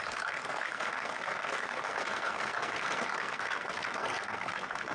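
Applause from a small crowd: many people clapping at a steady level.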